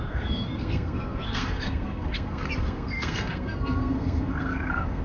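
Crows cawing and other birds calling in short, scattered calls over steady low background noise.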